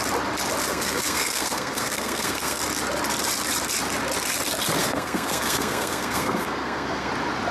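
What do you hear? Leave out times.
Clear plastic packaging crinkling and rustling as hands open and handle a small wrapped item.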